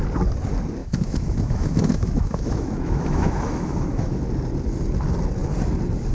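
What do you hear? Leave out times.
Wind buffeting the camera microphone, mixed with the rumble of 110 mm triskate wheels rolling over asphalt.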